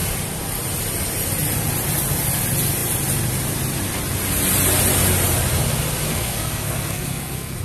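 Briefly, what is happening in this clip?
Motor vehicles passing by: a low engine hum throughout, with several swells of engine and road noise that rise and fall.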